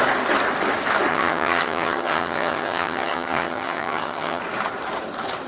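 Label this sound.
applause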